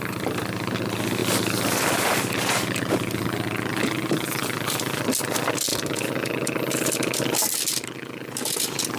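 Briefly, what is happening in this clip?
A small engine running steadily, with the rustle and clatter of a tent groundsheet and tent poles being handled over it.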